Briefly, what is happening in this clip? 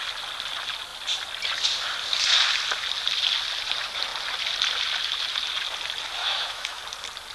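Outdoor bush ambience.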